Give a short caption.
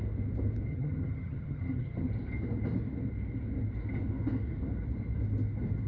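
Limited express electric train running at speed, heard inside the passenger cabin: a steady low rumble with a thin, steady high tone over it and scattered clicks from the wheels on the rails.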